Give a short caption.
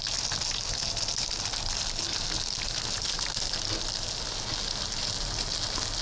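Just-boiled water poured from a kettle in a thin steady stream onto a block of dry instant ramen noodles in a bowl: a steady hiss with many small crackles.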